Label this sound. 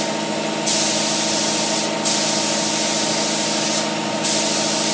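spray paint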